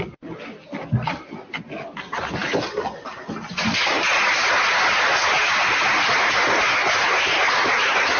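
A small group applauding: scattered claps at first, then steady clapping from about three and a half seconds in that dies away near the end.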